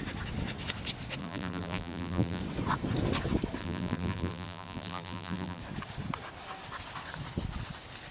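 A Vizsla puppy and a Border Collie play-wrestling, panting and scuffling against each other.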